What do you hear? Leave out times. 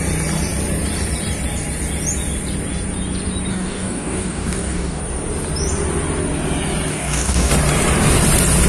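Road traffic noise.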